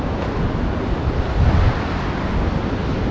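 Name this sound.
surf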